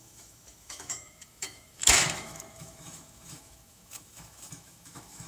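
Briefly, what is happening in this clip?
Budgerigar hen shifting about in a wooden nest box on wood shavings: scattered knocks and scratching on the wood, with a couple of short chirps.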